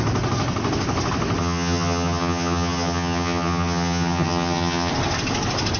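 Mine train roller coaster cars rolling along their steel track: a steady rumble and rattle of the train, heard from a seat on board.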